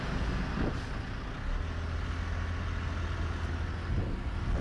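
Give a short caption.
An International dump truck and a LeeBoy 8515B asphalt paver run their diesel engines with a steady low rumble, broken by a few short air hisses.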